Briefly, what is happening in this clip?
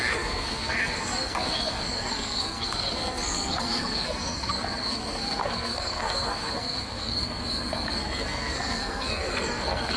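A boat under way on the river: a steady low rumble, with a faint steady high whine and scattered short chirps and clicks over it.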